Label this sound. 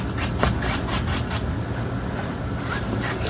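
paintbrush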